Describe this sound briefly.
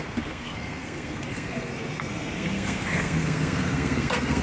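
Street traffic.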